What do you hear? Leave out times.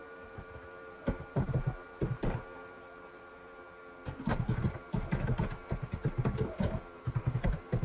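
Computer keyboard typing in quick bursts of keystrokes with short pauses between them, over a faint steady hum.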